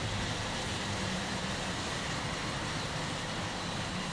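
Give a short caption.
Steady outdoor traffic and vehicle rumble, with a constant low hum underneath.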